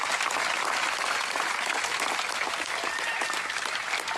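Large crowd applauding: dense, steady clapping that thins a little near the end.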